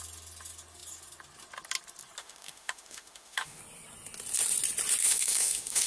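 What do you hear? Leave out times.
Clear plastic protective film crinkling as it is handled and peeled onto a motorcycle speedometer's plastic lens: a few light clicks first.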